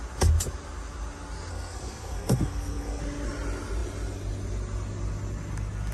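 Sharp knocks from the cabin's fittings being handled: two close together as a storage compartment panel is pushed shut, and another about two seconds later. A steady low hum runs underneath.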